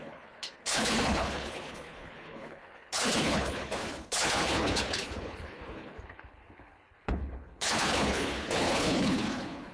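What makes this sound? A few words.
machine gun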